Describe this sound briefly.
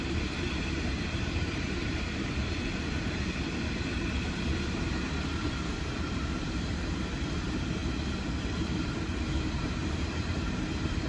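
A Pacific National coal train headed by two TT-class diesel-electric locomotives passes at speed.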